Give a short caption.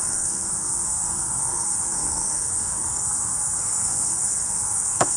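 Insects buzzing steadily at a high pitch.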